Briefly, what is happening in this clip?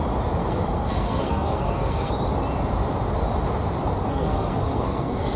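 Outdoor birdsong over a steady low background noise.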